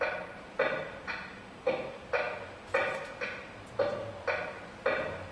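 A single ringing note struck over and over, about twice a second in an even pulse, each strike dying away before the next. A couple of brief high clinks come in about three seconds in.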